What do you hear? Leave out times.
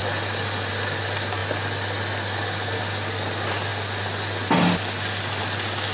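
Chicken curry simmering in a pan with a faint, steady sizzle.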